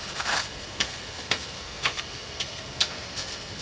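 Footsteps crossing a porch floor: short sharp clicks roughly two a second, after a louder scuffing burst at the start.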